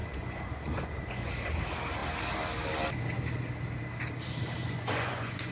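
Thin plastic masking sheeting crinkling and rustling as it is handled, with masking tape being pulled and pressed down along a panel edge in several sharp rasps and tears, over a steady low hum.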